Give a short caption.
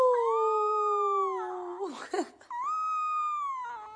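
A puppy howling.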